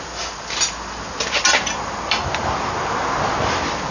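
Steel clinking and knocking a few times as a piece of steel section is handled in a bench vise, then a steady scraping of metal on metal over the last couple of seconds.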